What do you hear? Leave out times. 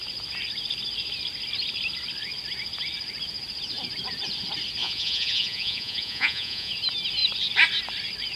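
Many birds chirping and calling at once, overlapping constantly, over a steady high-pitched hum.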